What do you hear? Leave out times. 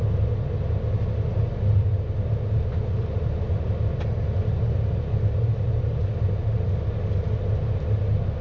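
Hydraulic excavator's diesel engine running, heard from inside the operator's cab, a loud low rumble.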